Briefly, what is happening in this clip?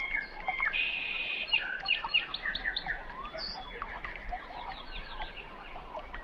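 Small birds chirping and trilling faintly, with quick runs of short repeated notes.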